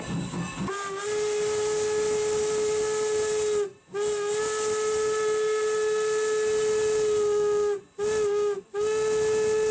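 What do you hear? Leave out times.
Steam whistle of Norfolk & Western No. 475, a 4-8-0 steam locomotive, blowing a steady single-tone whistle in four blasts: long, long, short, long. That is the standard grade-crossing signal. After the last blast the locomotive's exhaust chuffs go on in a steady rhythm as it runs.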